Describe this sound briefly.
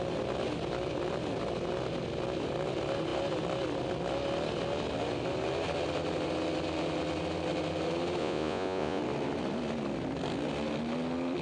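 Racing quad bike engines heard from on board one of the quads, revving up and down as they race in a pack, the pitch rising and falling with the throttle.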